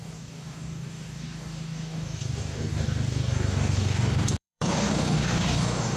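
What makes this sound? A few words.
motor vehicle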